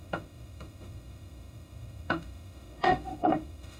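Screwdriver and hands working a screw into the plastic stock of an Ares Amoeba Striker airsoft rifle: a few faint clicks, then two sharper knocks about half a second apart.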